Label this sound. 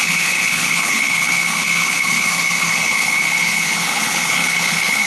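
machine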